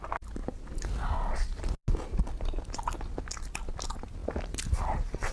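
Close-miked biting and chewing of soft chocolate cake: moist, irregular mouth sounds and small clicks, with a momentary gap about two seconds in.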